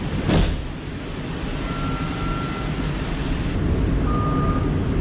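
Light rail train running, heard from inside the passenger car: a steady rumble of wheels on track, with one sharp clack just under half a second in.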